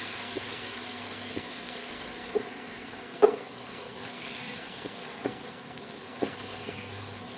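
Mashed roasted eggplant and tomato-onion masala sizzling in a nonstick frying pan as a spatula stirs and mashes it, with a steady hiss and irregular light taps of the spatula against the pan, the loudest about three seconds in.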